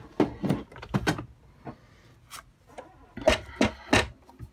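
Plastic paper trimmer and photo prints being handled on a craft table: a few light clicks in the first second and a half, then three sharp knocks in quick succession about three and a half seconds in as the trimmer is set down and positioned.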